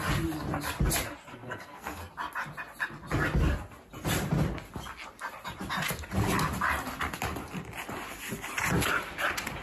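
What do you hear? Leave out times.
Two dogs play-wrestling, panting and snuffling as they mouth each other, with a few sharp knocks of bodies on the floor.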